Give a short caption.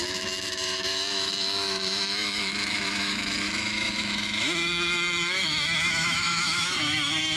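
ATV and dirt bike engines running and revving, their pitch rising and falling over and over.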